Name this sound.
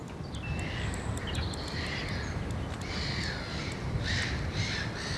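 reel drag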